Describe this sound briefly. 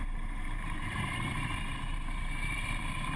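Harley-Davidson police motorcycle's V-twin engine running as the bike rides, heard from a camera mounted on the bike and mixed with wind and road noise. The engine note shifts a little as the rider changes speed.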